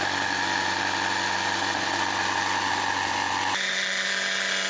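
Ryobi jigsaw running steadily as it cuts along a traced line in plywood; its motor pitch steps up about four seconds in.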